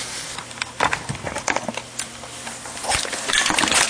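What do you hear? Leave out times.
Handling noise of a video camera being picked up and turned round.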